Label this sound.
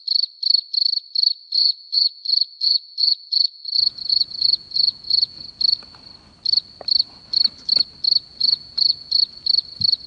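cricket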